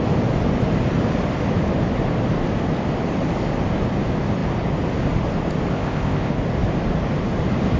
Waterfront Park, Sound of the waves, The weather is very hot
Zoom H2n MS +XY
Taitung County, Taiwan, 6 September 2014